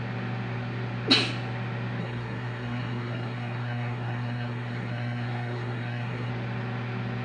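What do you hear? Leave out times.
Microwave oven running with a low steady hum.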